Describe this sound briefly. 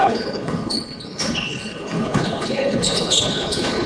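Basketball being played on a hardwood gym floor: the ball bouncing, sneakers squeaking in short high chirps, and players calling out, with the hall's echo.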